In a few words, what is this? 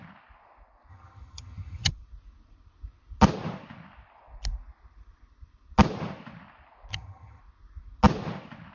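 revolver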